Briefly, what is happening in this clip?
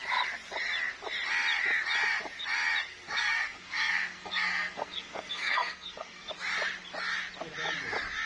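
Domestic chicks peeping rapidly in a steady stream of short, high, falling notes, with a hen clucking among them.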